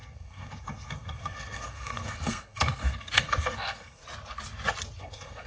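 Cardboard cake box being opened by hand: soft rustling and scraping of the flaps, with a few light knocks around the middle.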